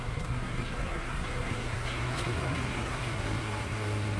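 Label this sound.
motor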